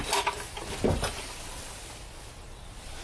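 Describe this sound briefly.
Handling noise from the camera being moved and set in place: a quick cluster of sharp clicks and knocks, a duller thump soon after.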